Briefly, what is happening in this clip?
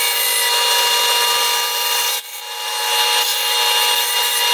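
Band saw running and cutting a spoon blank out of oak, its sawing noise swelling and dipping as the board is fed and turned along the curved outline.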